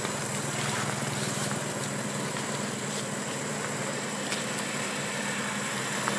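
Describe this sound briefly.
A steady low mechanical hum, like an engine running, throughout.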